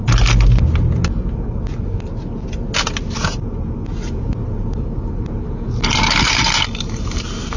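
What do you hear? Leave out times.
A series of short scrapes, rustles and knocks as food is handled in a cardboard box and paper wrappers, over a low steady hum.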